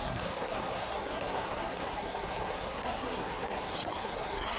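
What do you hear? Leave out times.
Steady rain pattering on a tarp overhead, with a few light clicks and taps from seasoning bottles being handled.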